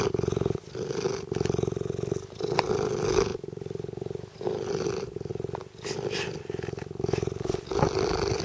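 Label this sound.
cat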